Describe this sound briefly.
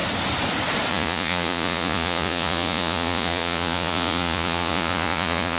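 Water rushing over a river weir: a loud, steady rush of falling water.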